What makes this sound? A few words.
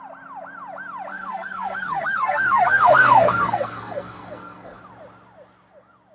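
siren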